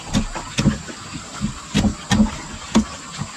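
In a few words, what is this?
knocking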